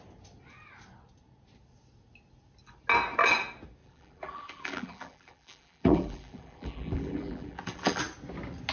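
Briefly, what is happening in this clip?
A fork beating egg and milk together on a ceramic plate.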